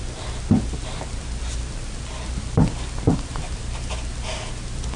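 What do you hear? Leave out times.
A cat's paws tapping and knocking against a window pane and sill: about eight scattered knocks at uneven intervals.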